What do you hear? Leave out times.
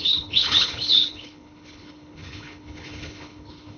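Green-cheeked conures chirping.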